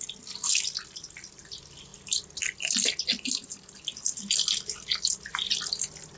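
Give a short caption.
Fingers rubbing and squeezing through wet hair at a shampoo basin, making a dense run of small wet crackles and clicks.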